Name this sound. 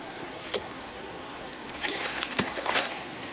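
splashing water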